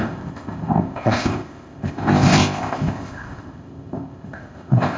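Rummaging in a cluttered makeup drawer: several knocks and rattles of things being moved about, with a longer rustle about two and a half seconds in.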